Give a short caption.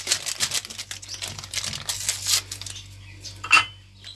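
Wire whisk beating cake batter in a glass bowl: fast runs of light clicks and scrapes against the glass, in several spells.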